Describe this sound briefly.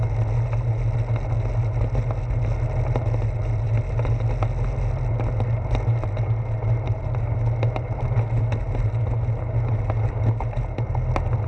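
Bicycle tyres rolling over the deck boards of a wooden boardwalk: a steady low rumble with a constant patter of clicks as the wheels cross the board joints, carried up through a handlebar-mounted GoPro.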